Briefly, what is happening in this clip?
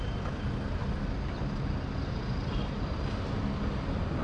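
City street traffic noise: a steady mix of car and motorbike engines.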